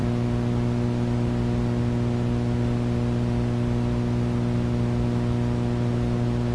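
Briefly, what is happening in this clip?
Steady electrical mains hum, low and unchanging, with a faint hiss beneath it and no programme sound over it.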